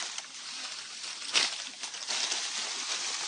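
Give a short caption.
Blade chopping into tree branches.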